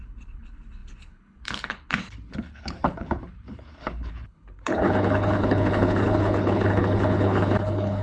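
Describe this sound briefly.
Knocks and clicks of wood and tools being handled.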